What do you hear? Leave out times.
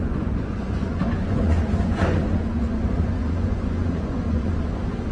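Heavy diesel engine of an excavator at work, running steadily.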